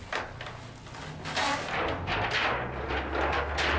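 Clear plastic carrier sheet being peeled off heat transfer vinyl pressed onto a nylon bag, then handled: several crinkly rustles, the loudest in the second half.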